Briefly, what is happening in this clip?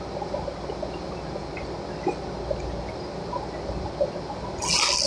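Thin plastic wrapper crinkling in the hands.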